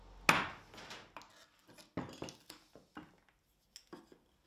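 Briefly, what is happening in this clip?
Wooden-handled chisel struck with a soft-faced mallet while chopping a mortise by hand.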